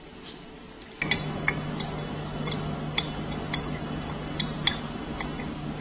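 Coffee dripping from an aluminium Vietnamese phin filter into a glass: faint, irregular small ticks, about two a second, over a steady low hum that starts about half a second in.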